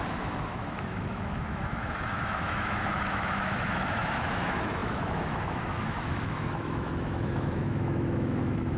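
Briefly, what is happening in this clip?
Road traffic passing on a multi-lane road: cars and a pickup go by one after another, tyre and engine noise swelling and fading with each pass.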